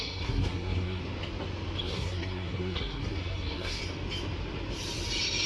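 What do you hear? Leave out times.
Cars of an ЭП2Д electric multiple unit rolling slowly past on the rails while towed unpowered, rumbling steadily with clicks over the rail joints. The wheels squeal in short high bursts several times.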